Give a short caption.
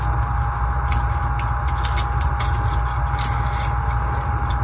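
Small scattered clicks and ticks of steel nuts being threaded by hand onto M6 bolts in a 3D-printed press frame, a few louder than the rest. Under them runs a steady background hum with a faint constant tone.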